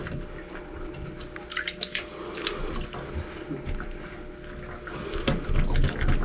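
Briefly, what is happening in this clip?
A gloved hand sloshing and feeling around in a stainless-steel sink full of standing water, with irregular splashes, drips and small knocks. The water stands because garbage is sitting on top of the drain and blocking it.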